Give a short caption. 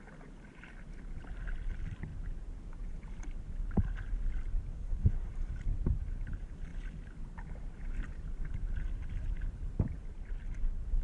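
Kayak paddle strokes on calm water.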